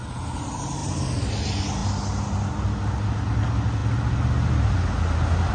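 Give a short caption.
A passing engine.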